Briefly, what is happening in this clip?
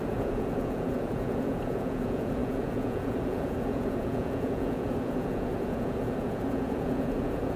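Steady road and engine noise inside a moving car's cabin, an even low rumble without change.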